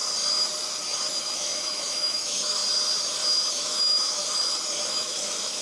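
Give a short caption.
Bissell SpotClean Pro carpet extractor's vacuum motor running steadily with a high whine, its hand tool drawn over a wet car floor mat on a dry pass, suction only with no spray, to pull out the leftover water.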